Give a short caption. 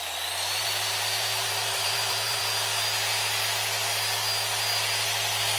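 Porter-Cable 7424XP dual-action (random-orbit) polisher running unloaded with its pad spinning free.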